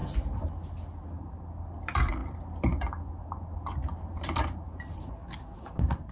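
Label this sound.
food chopper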